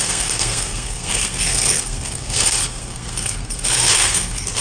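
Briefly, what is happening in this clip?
Plastic bags and foil wrapping crinkling and rustling in irregular bursts as food is unwrapped by hand.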